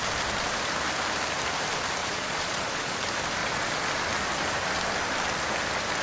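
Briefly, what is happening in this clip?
Steady rain falling on broad leaves: an even, unbroken hiss of drops.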